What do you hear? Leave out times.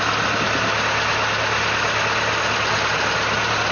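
A Toyota pickup's carbureted four-cylinder engine idling steadily, just started cold after months of sitting. The exhaust is unfinished and leaks at a gasket near the header.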